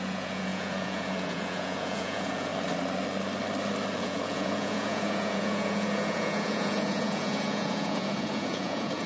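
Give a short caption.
New Holland T6070 tractor's six-cylinder diesel engine running steadily under load while pulling a working New Holland BB 890 Plus big square baler, with the baler's machinery adding a clatter.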